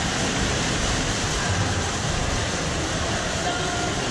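Steady, echoing indoor swimming-pool hall noise: water splashing and churning as water polo players swim, with faint distant voices.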